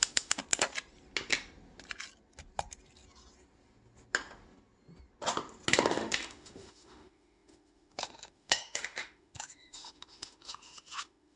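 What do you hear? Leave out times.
Plastic slime tubs and lids being handled and opened, and slime being put into a clear bowl: irregular clicks, knocks and short crinkling rustles.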